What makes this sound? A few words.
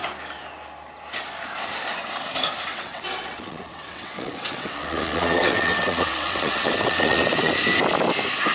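garbage truck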